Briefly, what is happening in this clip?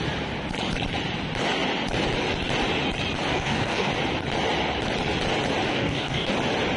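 Aerial fireworks going off.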